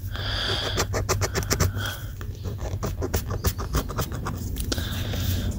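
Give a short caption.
A coin scraping the coating off a lottery scratch ticket, in quick runs of rapid strokes with short pauses between.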